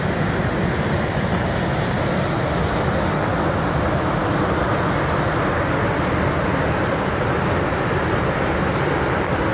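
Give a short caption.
Waterfall: water rushing steadily down sloping rock ledges into a pool, a constant loud rush of water.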